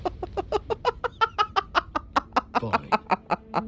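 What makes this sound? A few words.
laughter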